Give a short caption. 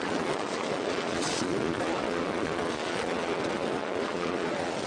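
Fireworks going off without a break, a dense run of bangs, pops and crackle.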